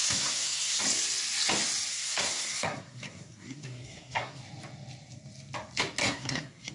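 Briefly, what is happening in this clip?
Peas and spices sizzling in hot mustard oil on a low flame, with a wooden spatula stirring and tapping against the pan.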